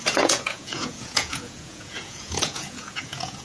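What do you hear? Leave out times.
Utility knife blade cutting and shaving a block of bar-soap remnants pressed together, with irregular crisp crackles and sharp clicks and short pauses between the cuts.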